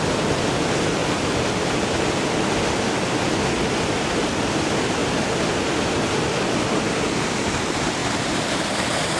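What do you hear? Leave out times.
Steady rush of fast-flowing water from a swollen, muddy river and close white water churning in a channel.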